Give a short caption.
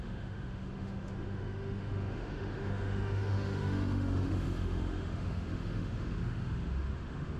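City road traffic.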